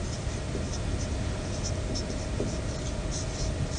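Marker pen writing a word on a white board: a dozen or so short, faint, high-pitched strokes.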